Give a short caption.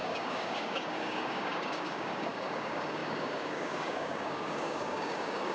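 Steady city noise: an even rumble and hiss with no distinct events.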